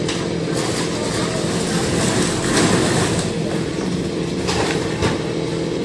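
Newwest 588 chainsaw's two-stroke engine running steadily at idle, with a few short knocks.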